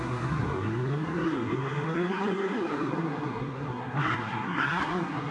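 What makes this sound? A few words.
car engine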